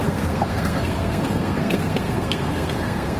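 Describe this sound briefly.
City street ambience: a steady hum of traffic with scattered light ticks and taps over it.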